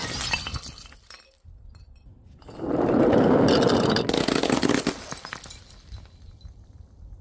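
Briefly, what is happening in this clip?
Glass bottles smashing, with shards crashing and clattering, in several bursts.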